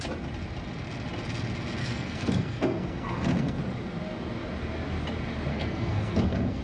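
San Francisco cable car in motion: a steady rumble and rattle of the car on its rails, with a few sharp clanks along the way.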